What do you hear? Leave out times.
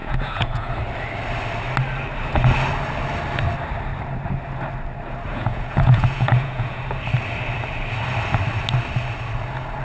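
Wind rushing over a body-mounted camera's microphone during flight under an open parachute canopy: a steady low rumble and hiss, with scattered short knocks and buffets throughout.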